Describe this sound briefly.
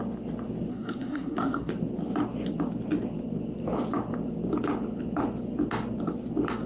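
A hand screwdriver driving a screw through a metal mounting bracket into a wooden plaque.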